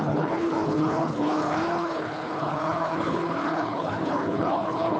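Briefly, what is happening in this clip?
Several AMCA speedway cars' engines running at once, their pitches rising and falling as the cars move on a dirt oval.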